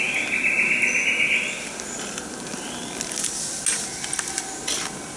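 Rainforest wildlife calling: a high chirping trill lasts about two seconds near the start, among short rising chirps that repeat. There are a few sharp clicks, the loudest about three and a half seconds in.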